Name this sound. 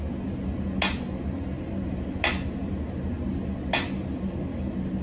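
metronome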